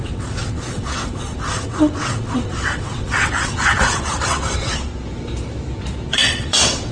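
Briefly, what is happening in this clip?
Kitchen knife sawing through a tile sponge on a wooden cutting board: a run of faint, quick rasping strokes.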